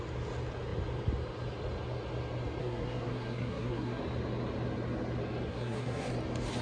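Built-in blower fan of a Gemmy airblown inflatable running steadily, a low hum over a constant rush of air that keeps the figure inflated. One brief knock a little under one and a half seconds in.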